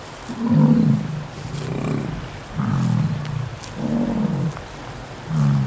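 Yak grunting: five low, deep grunts about a second apart.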